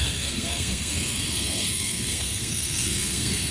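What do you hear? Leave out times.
Freight train cars rolling past.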